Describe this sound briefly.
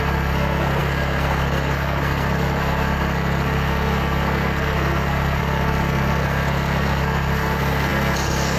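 A chainsaw engine running steadily under load, ripping a hardwood log lengthwise into timber.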